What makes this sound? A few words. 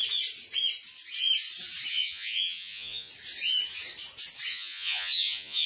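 cockatiel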